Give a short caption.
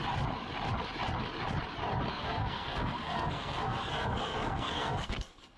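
Ice auger drilling a hole through lake ice.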